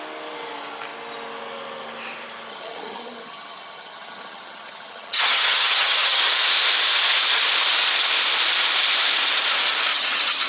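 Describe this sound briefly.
Wheel loader's engine running.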